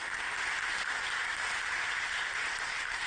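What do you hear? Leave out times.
Audience applause: many people clapping.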